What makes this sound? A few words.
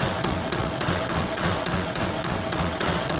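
power hammer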